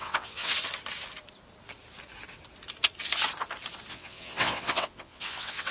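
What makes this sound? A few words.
paper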